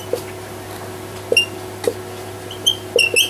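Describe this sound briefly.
Whiteboard marker squeaking and tapping on the board in short, irregular strokes as it writes an equation, over a faint steady hum.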